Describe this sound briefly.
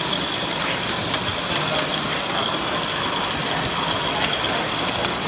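A small live-steam model locomotive running on its track: a steady hiss of steam with light, scattered clicking from the wheels and motion.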